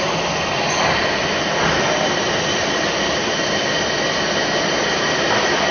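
Passenger train running on the rails: a steady noise of wheels on track, with a faint thin whine held above it.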